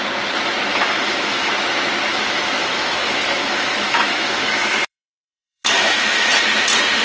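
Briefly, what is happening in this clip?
Mathri dough pieces deep-frying in hot oil in a kadhai: a steady sizzle and bubbling, with a few clinks of a slotted spoon stirring them.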